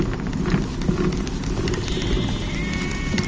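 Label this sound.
sheep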